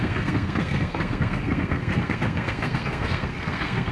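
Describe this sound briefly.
Diesel locomotive engine running steadily.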